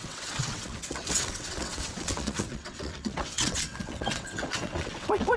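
Clicks, knocks and rustling as the metal dog box on a pickup is worked open, then near the end a deer hound barks in a quick run of about six short yelps, each rising and falling in pitch.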